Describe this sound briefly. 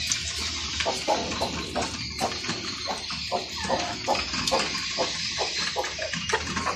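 Flock of native chickens pecking feed from a bowl.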